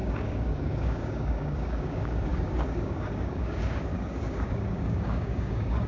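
Heavy truck diesel engine running with a steady low rumble, with a few faint clicks scattered through it.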